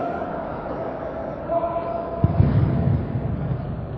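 Indoor sports hall ambience during a futsal match: distant voices and shouts echoing in the hall, with a short burst of low thuds about two and a half seconds in.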